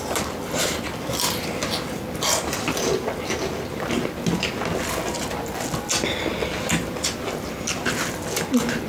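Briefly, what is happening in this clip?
Close-miked eating sounds: fingers mixing rice in a steel plate, with chewing and scattered sharp clicks.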